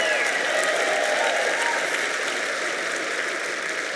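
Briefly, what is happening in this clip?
Large audience applauding steadily.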